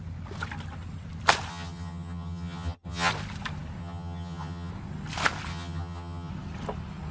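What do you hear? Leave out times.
Water bailed out of a shallow pond with a plastic bucket.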